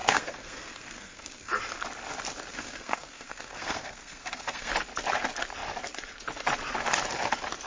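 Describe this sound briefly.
YT Jeffsy 29 enduro mountain bike descending a rocky dirt trail: tyres rolling over gravel and stones, with frequent sharp knocks and rattles from the bike over bumps. The loudness rises and falls with the terrain.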